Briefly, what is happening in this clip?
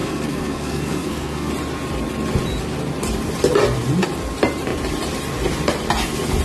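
Sardine sauce sizzling in a nonstick frying pan.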